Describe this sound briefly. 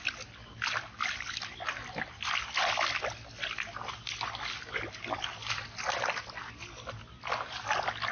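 Hands splashing and sloshing in shallow muddy water while groping for fish, in irregular short splashes.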